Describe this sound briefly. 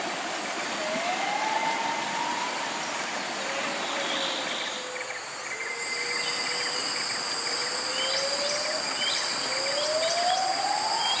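Shallow rocky river running, with scattered bird chirps and a few rising calls.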